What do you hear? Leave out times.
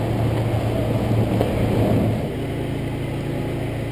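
A steady low mechanical hum.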